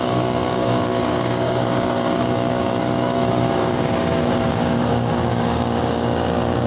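Portable 12-volt air compressor running with a steady, even hum while it inflates a freshly patched tyre.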